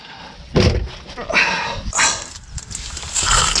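A knock about a second in, then rustling and scraping as a blue single-use tourniquet is pulled from its roll and wrapped around an arm.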